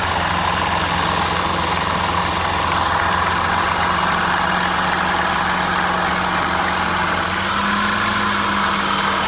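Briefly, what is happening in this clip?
Rotax 912 iS four-cylinder engine of a Van's RV-12iS light aircraft running steadily at low power on its first run, propeller turning.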